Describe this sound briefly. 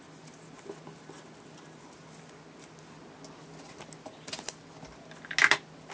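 Tissue paper and packaging crinkling and rustling in short, scattered bursts as gloved hands fold pink tissue paper and lay down sticker sheets and a notepad, with a few light taps, over a faint steady hum.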